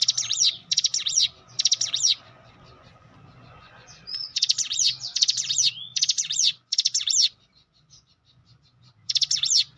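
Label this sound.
songbird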